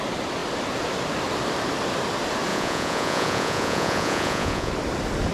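Surf breaking and washing up a sand beach: a steady rush of waves and foam that swells a little midway, with a few low bumps near the end.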